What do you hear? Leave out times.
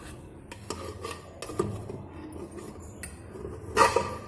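Metal clinks and knocks of an aluminium pressure cooker and the steel bowl inside it being handled.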